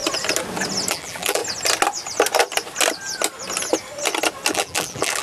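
Clear plastic jar handled and tapped as rice grains are dropped into it: irregular sharp clicks and knocks of grains and fingers on thin plastic. A fast series of faint high chirps runs in the background.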